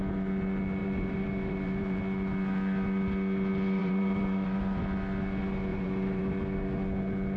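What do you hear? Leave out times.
Small motorboat's engine running at a steady cruising speed: one unchanging hum, with the rush of wind and water from the hull moving at speed.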